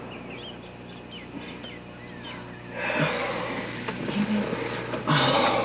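A man breathing hard in pain, with wheezing, hissing breaths and short low groans, starting a little past halfway and swelling again near the end. Faint high chirps sound in the first half.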